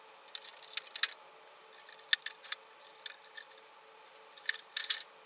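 Hard plastic parts of a 1987 G.I. Joe Defiant gantry clicking and clattering as they are handled and worked apart: a sharp click at the very start, scattered clicks after it, and a quick cluster of clatters about four seconds in, over a faint steady hum.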